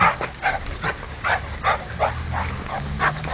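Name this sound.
dog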